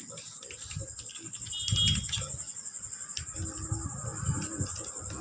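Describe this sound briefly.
Crickets chirring steadily in a fast, pulsing trill. Over it come light taps of fingers on calculator keys and a low murmur of voices.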